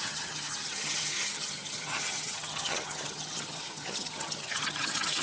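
Salon shampoo-bowl hand sprayer running, water spraying and splashing over a wig in the sink as the bleach is rinsed out of it. It is a steady rush of water that grows louder for a moment near the end.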